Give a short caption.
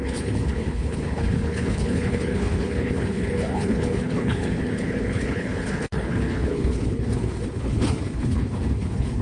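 Vehicle engine and road noise heard from inside the cab while driving on a rough dirt road, a steady low engine drone with frequent small rattles and knocks.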